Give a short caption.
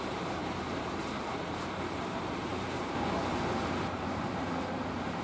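A steady mechanical rumble with a low hum, unbroken and even in level.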